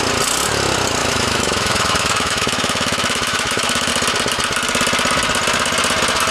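Small 97cc single-cylinder flathead engine running, its head held down by a hydraulic press through a wooden board instead of head bolts. It runs unevenly for about two seconds, then settles into a steady fast beat.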